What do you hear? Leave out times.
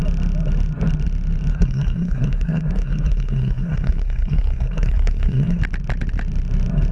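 Steady low rumble of wind on the microphone while riding a bicycle.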